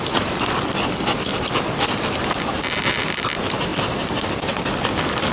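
Footsteps and dogs' paws crunching on a loose gravel track: irregular small crunches and clicks. A short high buzz about two and a half seconds in.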